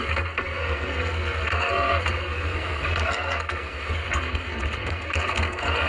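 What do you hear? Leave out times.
Talbot Sunbeam rally car's all-steel Vauxhall 2.0-litre four-cylinder engine running under way, heard from inside the cabin, with a steady low drone and rattles and several sharp knocks through it.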